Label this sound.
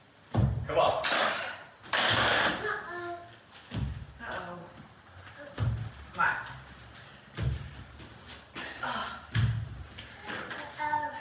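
dumbbell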